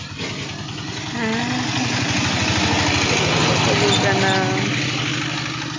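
A motor vehicle engine passing by, growing louder to about three and a half seconds in and then fading, with faint voices in the background.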